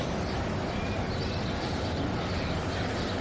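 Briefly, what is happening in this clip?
Steady outdoor background noise, with a few faint short bird chirps now and then.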